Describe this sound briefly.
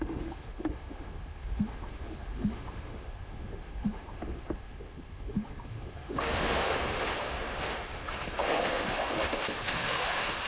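Muffled underwater water sound with a few faint clicks.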